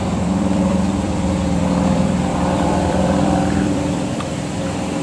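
An engine running steadily with an even hum, its pitch holding with slight swells.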